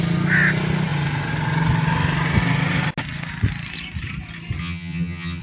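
Small vehicle engine running steadily with a low hum, which cuts off abruptly about two and a half seconds in; after that only quiet outdoor ambience with a few faint knocks.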